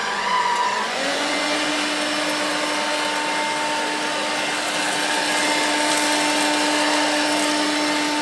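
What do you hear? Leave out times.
Bosch BBH214 cordless stick vacuum's battery motor running as it cleans a rug.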